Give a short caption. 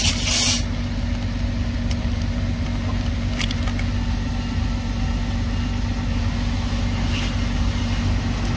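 A steady motor hum throughout.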